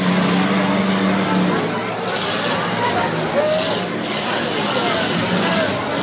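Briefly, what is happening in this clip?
Demolition derby compact cars' engines running and revving in rising and falling sweeps, mixed with crowd chatter, with a few sharp knocks of cars hitting each other.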